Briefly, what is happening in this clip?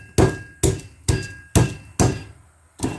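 Stone pestle pounding in a stone mortar, crushing a soft yellow ingredient to a mash.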